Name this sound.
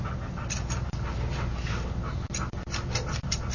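scissors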